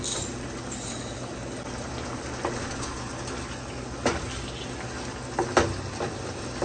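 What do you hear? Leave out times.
Minced beef and onion frying quietly in a nonstick pan, with a wooden spatula tapping and scraping against the pan.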